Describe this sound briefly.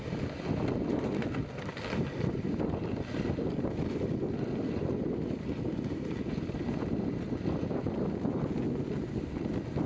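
Steady rushing of a wooden dog sled gliding over packed snow, mixed with wind buffeting the microphone.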